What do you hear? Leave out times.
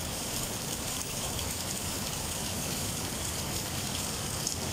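Heavy rain falling steadily on a wet street and parked cars in a windstorm, an even hiss that does not let up.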